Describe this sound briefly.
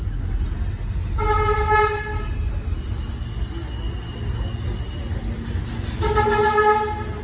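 MTA R160A subway train pulling into the station over a steady rumble from the rails.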